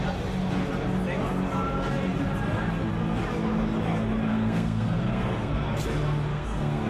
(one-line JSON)
{"title": "berlin, reuterstraße: verkehrsinsel - public events, mixing sounds", "date": "2014-06-21 22:15:00", "description": "mixing sounds of soccer world championship public viewing and a band playing during the fête de la musique, Berlin\n(unedited log of the radio aporee stream, for a live radio session as part of the ongoing exploration of topographic radio practises, iphone 4s, tascam IXY2, primo em 172)", "latitude": "52.49", "longitude": "13.43", "altitude": "43", "timezone": "Europe/Berlin"}